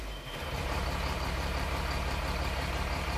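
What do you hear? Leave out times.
A heavy engine running steadily at a constant low drone.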